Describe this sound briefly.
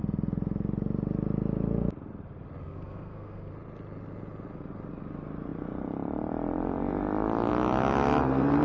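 Bajaj Pulsar NS200's single-cylinder engine with an Akrapovic aftermarket exhaust running steadily while riding.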